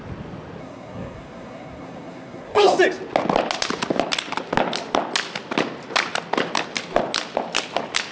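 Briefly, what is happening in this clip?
Stepping.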